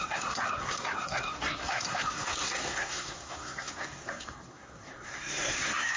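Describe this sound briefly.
Patterdale terrier cross whining in thin high tones and sniffing hard in quick bursts at a gap under decking, scenting a rat.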